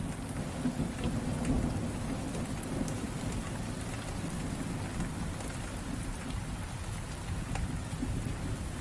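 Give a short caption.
Heavy rain on window glass, a steady even hiss.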